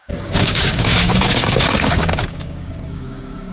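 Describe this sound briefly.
Car tyre rolling onto a stacked heap of kitchen knives with plastic handles: the steel blades clink and clatter against each other and the pavement.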